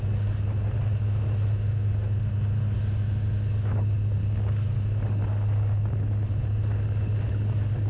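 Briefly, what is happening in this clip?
Motorcycle engine running at a steady cruising speed, a loud low drone, with wind rushing over the microphone.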